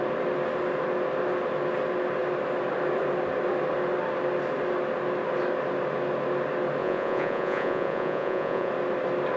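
Steady mechanical hum holding two unchanging tones over a faint even hiss.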